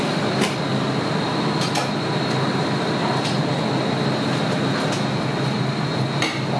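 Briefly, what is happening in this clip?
Restaurant kitchen noise: a steady hum of equipment with a thin high whine over it, broken by several sharp clicks and clinks of utensils and pans.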